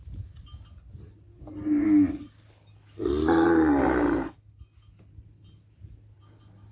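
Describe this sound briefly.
Cattle mooing.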